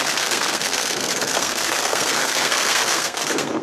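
Fireworks and firecrackers going off: a dense, continuous crackle of many small bangs, easing off a little near the end.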